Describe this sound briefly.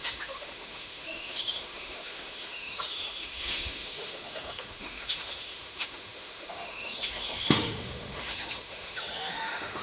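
A flock of free-range chickens clucking and chirping in short scattered calls.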